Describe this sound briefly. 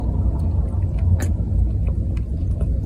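Mother cat licking and chewing at her newborn kittens just after giving birth: faint soft mouth sounds with scattered small clicks over a low steady rumble.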